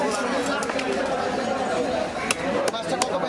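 People chattering, with several short, sharp cracks as a large silver carp is pushed down and cut through on an upright fixed blade.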